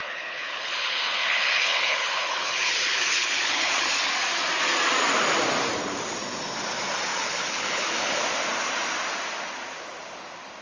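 Embraer ERJ-145 regional jet passing low overhead on landing approach, its two Rolls-Royce AE 3007 turbofans whining. The pitch drops as it passes over about five seconds in, and the sound fades near the end as the jet moves off toward the runway.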